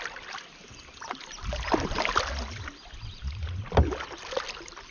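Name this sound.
kayak paddling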